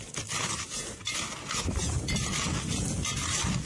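Metal shovel scraping and digging into loose gravel and broken rock, with repeated scrapes and clinks of stones.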